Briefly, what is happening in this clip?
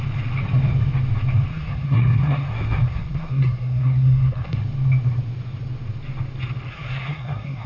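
Off-road vehicle engine running with a steady low hum as the vehicle crawls slowly over a rocky dirt trail.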